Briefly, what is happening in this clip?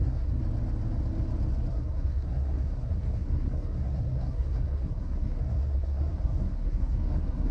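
Tractor engine running steadily, heard from inside the cab as the tractor drives through snow.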